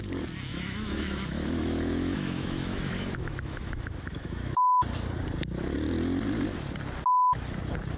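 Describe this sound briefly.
Motocross bike engine revving up and down as the bike is ridden round a dirt track, heard close up from the bike itself. Four short, loud single-tone bleeps cut out the sound.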